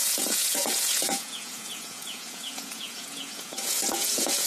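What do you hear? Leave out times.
Sliced onions sizzling as they fry in hot oil in a steel kadai, with a metal spatula scraping and clinking against the pan as they are stirred.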